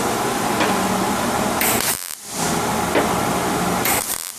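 Millermatic 141 MIG welder laying single tack-weld pulses on thin truck body sheet metal: short bursts of arc noise about half a second long, one just ending at the start and two more about two and four seconds in. The tacks are skip-stitched along the seam to keep heat from warping the panel.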